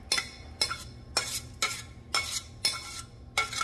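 Metal spoon scraping thick, saucy macaroni and cheese out of a tilted pot into a glass pie dish, clinking sharply against the cookware about twice a second.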